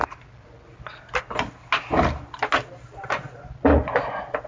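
Irregular clicks, light knocks and rubbing from handling a TV's circuit board and bench tools, with one louder knock about three and a half seconds in and a short hiss near the end.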